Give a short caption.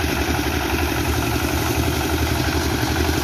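Small horizontal single-cylinder diesel engine running steadily with a fast even pulsing beat, driving a rice threshing machine while sheaves of rice are fed into it.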